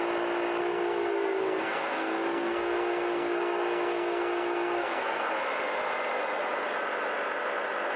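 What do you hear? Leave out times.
Small engine of a mini bike running under way with a steady high-pitched whine.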